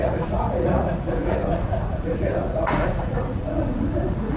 one minute for this corner: Za tremi ribniki and Sprehajalna pot
Maribor, Slovenia, 25 August 2012, 20:51